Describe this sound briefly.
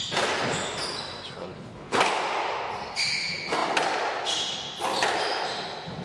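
Squash rally.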